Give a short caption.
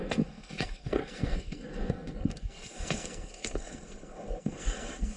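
A hiker's steps on a rocky trail.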